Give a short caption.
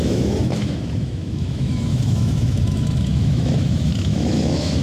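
A line of heavy cruiser and touring motorcycles riding past one after another, engines running loud.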